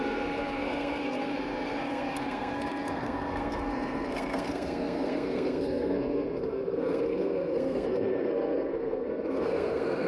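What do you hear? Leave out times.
Simulated truck engine sound from a GT Power multi-function sound unit on a Tamiya King Hauler RC truck, running steadily with a couple of gentle rises in pitch as it drives. Mixed with crackling and snapping as the tyres roll over twigs and pine needles.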